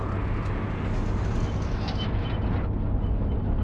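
Intercity bus engine and road noise, a steady low drone heard from inside the front of the cabin while the bus drives.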